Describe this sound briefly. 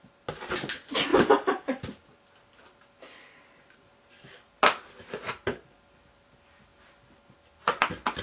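Empty cardboard box being knocked, shoved and stepped into by a small terrier, clattering in three bursts of rapid knocks and scrapes.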